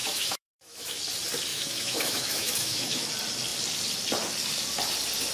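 Whole climbing perch sizzling on a wire grill over a charcoal fire: a steady hiss with a few faint pops. The sound cuts out for a moment just under half a second in.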